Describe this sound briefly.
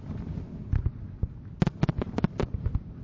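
Aerial firework shells bursting in rapid succession: dense overlapping booms and sharp cracks over a low rolling rumble.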